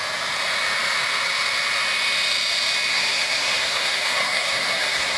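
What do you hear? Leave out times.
Boeing 707-138B's four Pratt & Whitney JT3D turbofan engines running as the jet rolls along the runway.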